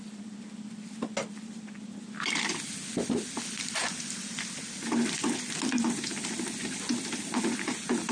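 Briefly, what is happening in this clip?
Cashews and raisins sizzling as they fry in hot ghee in a kadai.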